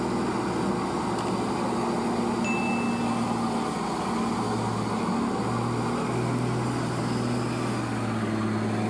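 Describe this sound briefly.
Diesel engine of an old Nissan truck labouring up a steep climb under load.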